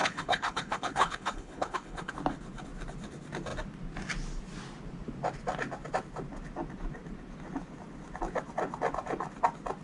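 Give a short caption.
Wooden scratch stylus scraping the black coating off a scratch-art sheet, quietly, in runs of quick short strokes broken by brief pauses.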